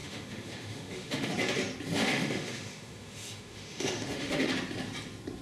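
Flexible painting knife scraping and dabbing thick oil paint, in two short bouts of scraping, the first about one and a half seconds in and the second about four seconds in.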